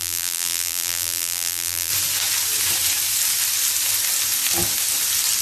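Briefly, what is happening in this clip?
Ginger-garlic paste frying in hot oil on a flat nonstick tawa, a steady sizzle, stirred now and then with a silicone spatula as the paste browns.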